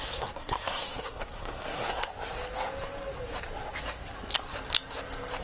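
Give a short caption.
Close-miked eating sounds: a knife cutting and scraping through soft cream cake against the plate, with many sharp mouth clicks while chewing.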